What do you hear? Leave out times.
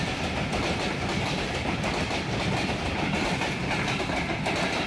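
Diesel-hauled express passenger train with INKA coaches running through a station at speed.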